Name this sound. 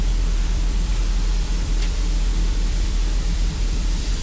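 drone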